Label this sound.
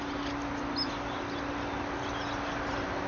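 birds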